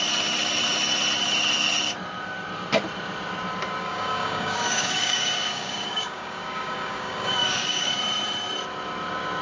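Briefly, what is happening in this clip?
A 9-inch benchtop band saw runs steadily while its blade cuts a curve through a thin wooden board. The cutting comes in several separate stretches of rasping hiss, with lighter running between them.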